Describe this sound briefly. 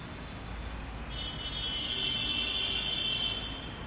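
Busy city road traffic.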